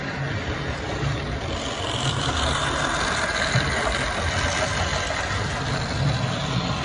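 Model railway freight train running along the track: a steady rumble of the locomotive's motor and the wagons' wheels on the rails, growing a little louder about two seconds in as the train passes close.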